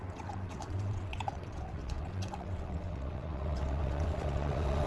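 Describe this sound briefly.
American bulldog licking and chewing raw poultry.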